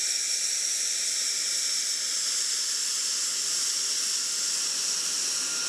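A jet engine at low power on a taxiing nEUROn unmanned combat aircraft, its Adour turbofan giving a steady high whistle over a hiss. The sound changes abruptly at the very end.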